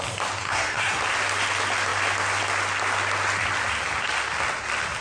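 Audience applauding with dense clapping that tails off near the end, over a low steady hum that stops about three and a half seconds in.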